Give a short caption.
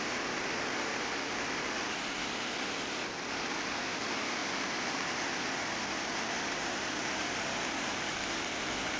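Waterfall and rapids: steady rushing of water pouring over rocks into a pool.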